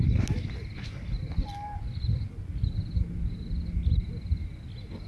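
A cow mooing: one long call that starts near the end, over a steady pulsing insect chirp and low rumbling.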